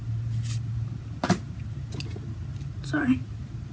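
Pokémon trading cards being handled one at a time: a soft slide of card on card, then a sharp card snap about one and a half seconds in, over a low steady hum. A brief murmured voice comes a little after three seconds.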